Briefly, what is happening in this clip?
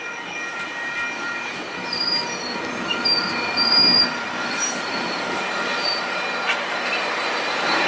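GO Transit bilevel commuter coaches rolling past on the rails, with clicking over the rail joints and steady high-pitched wheel squeal.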